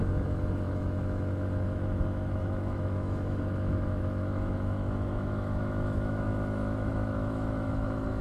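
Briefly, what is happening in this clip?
Hero XPulse 200's single-cylinder engine pulling the motorcycle up a mountain climb.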